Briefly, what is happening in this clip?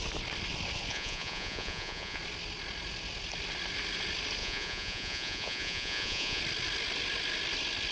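Four-wheel-drive vehicle driving on an off-road mountain track: steady engine and driving noise with scattered small knocks.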